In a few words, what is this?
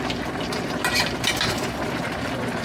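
cooking pot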